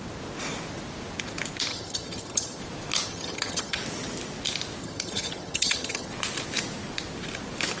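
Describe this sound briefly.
Folded kraft paper crackling as fingers pinch and shape it, in short irregular snaps and crinkles.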